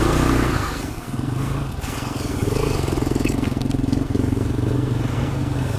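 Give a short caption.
Off-road motorcycle engine running and revving up and down, labouring through slippery mud.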